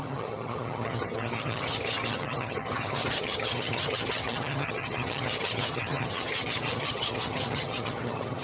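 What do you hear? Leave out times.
Plastic hand spray bottle misting water onto seed-starting trays.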